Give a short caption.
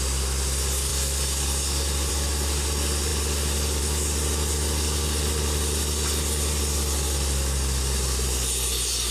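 Truck-mounted borewell drilling rig running steadily, its engine and drilling gear working without a break.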